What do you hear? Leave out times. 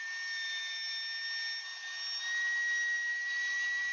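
Table-mounted wood router running at high speed with a steady whine while the edge of a walnut cutting board is fed past its bearing-guided bit.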